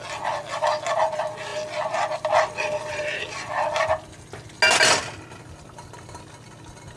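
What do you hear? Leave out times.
Metal spoon stirring and scraping melted dark chocolate in a metal saucepan over a double boiler: quick repeated scrapes and clinks with a faint ringing from the pan.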